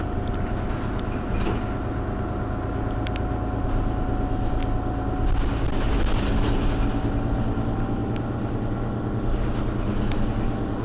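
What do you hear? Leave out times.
Mercedes-Benz Citaro city bus's rear-mounted engine idling steadily while the bus stands still.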